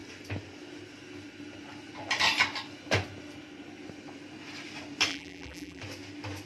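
Stainless-steel mesh strainer of raw mutton pieces clinking and knocking as hands turn the meat. There is a short clatter about two and a half seconds in, then single sharp knocks a little after three seconds and again after five. A steady low hum runs underneath.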